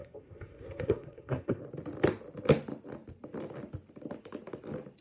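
Clear plastic lid pressed and snapped down onto a black plastic takeout container: a run of plastic clicks and crinkles, with the two sharpest snaps about two and two and a half seconds in.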